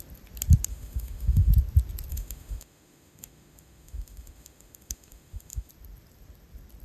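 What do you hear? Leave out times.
Campfire crackling and popping in scattered sharp ticks.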